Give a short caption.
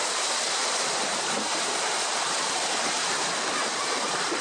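Water flowing and splashing in a log flume trough around the boat, heard from on board.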